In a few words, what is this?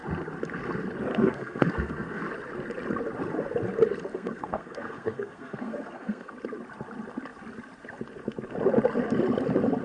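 underwater noise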